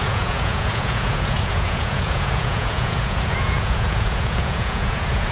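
Heavy typhoon rain pouring steadily on a wet street, an even hiss with a deep rumble underneath.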